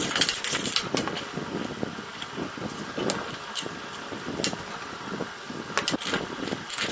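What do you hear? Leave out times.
A brush scrubbing oily motorcycle bolts and springs in a metal basin, with wet scraping and the parts clinking against each other and the basin in irregular bursts.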